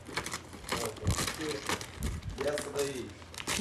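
Gift wrapping paper being torn and crumpled by hand as a present is unwrapped: a run of irregular crackling rips and crinkles.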